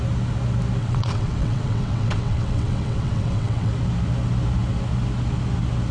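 Steady low hum of room background noise, with two faint clicks about a second and one and a half seconds in.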